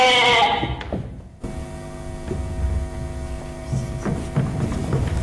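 A child's drawn-out vocal cry, one sustained sound lasting about a second whose pitch rises and then falls. It is followed by a steady electrical hum.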